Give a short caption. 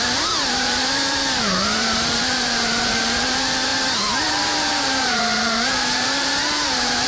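GEPRC CineLog35 FPV cinewhoop's motors and propellers, a loud buzzing whine whose pitch rises and falls constantly with the throttle.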